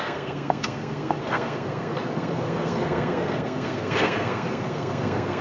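Steady background hiss and room noise with a faint hum, broken by a few short faint knocks or rustles.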